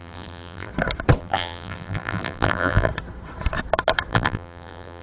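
Handling noise as the webcam is picked up and repositioned: a string of sharp clicks and knocks, the loudest about a second in.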